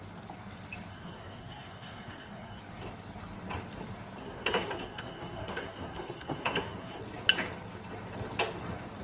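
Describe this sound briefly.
Bosch Serie 8 front-loading washing machine mid-cycle.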